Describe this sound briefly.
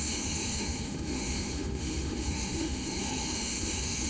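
Smiths heater blower motor from a Series 3 Land Rover, running steadily on a battery bench test and spinning its fan with a continuous hum and airy hiss. It is fed through one of the speed-resistor wires.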